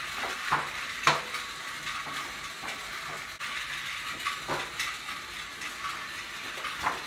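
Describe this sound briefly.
A paper sign crinkling and rustling as it is shaken and folded, with a steady papery hiss and a few sharp crackles.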